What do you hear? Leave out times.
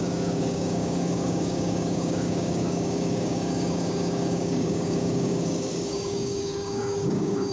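Multi-head CNC router running, its spindle whining steadily as the bit cuts a wood-based board.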